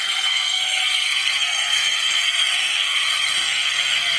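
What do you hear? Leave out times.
Handheld electric angle grinder with a thin cutting disc running steadily as it cuts into ceramic floor tile, a loud high-pitched grinding whine that holds even throughout.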